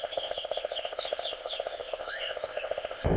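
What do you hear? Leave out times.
A run of separate animal sounds.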